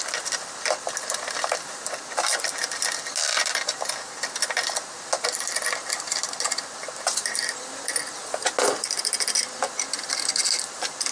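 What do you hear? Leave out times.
Threaded steel rods and hex nuts clinking and rattling as they are handled on a wooden bench and set into a steel plate: irregular metallic clicks and knocks.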